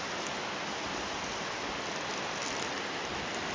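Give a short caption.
Steady rush of a rocky creek running over stones below.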